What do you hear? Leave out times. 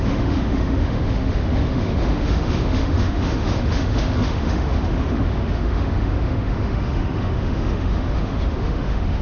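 Freight train of enclosed autorack cars rolling past close by: a steady rumble of steel wheels on rail.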